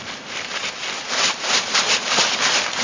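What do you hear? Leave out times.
Fabric swishing and rustling in irregular strokes as a hammock's snakeskin sleeve is slid back off the hammock.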